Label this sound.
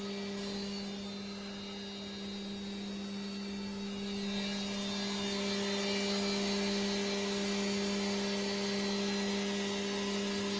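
CNC spindle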